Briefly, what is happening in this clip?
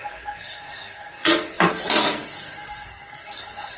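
Aluminium cooking pot and its lid knocking against the steel gas stove.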